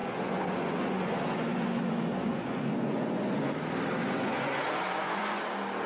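Dodge Charger Scat Pack's 392 Hemi V8 running under way, heard from inside the car as it drives through a road tunnel; the engine note rises, dips a couple of seconds in, then climbs again near the end.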